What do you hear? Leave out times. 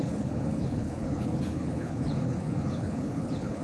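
Steady low rush of a flowing river.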